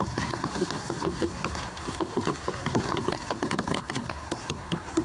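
A spoon stirring in a plastic cup, clicking and scraping against its sides in rapid, irregular ticks, dissolving potassium iodide in water to make the catalyst solution.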